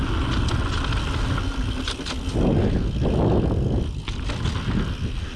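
Wind rumbling on a moving camera's microphone, with scattered clicks and rattles over it, easing off near the end.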